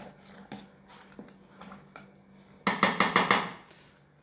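Spoon stirring a thick sauce in a steel saucepan: faint light scrapes and taps over a low steady hum, then a short rattling clatter of about six quick knocks about three seconds in.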